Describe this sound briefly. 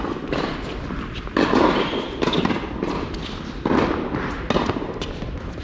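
Tennis balls struck by rackets and bouncing on an indoor hard court during a groundstroke rally.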